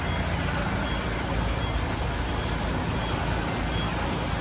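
Forklift engine running steadily at a low pitch while the wall panel is set in place, with a few faint short high beeps.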